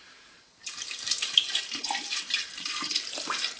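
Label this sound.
pouring liquid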